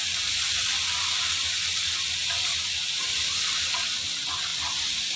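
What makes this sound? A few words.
frying vegetables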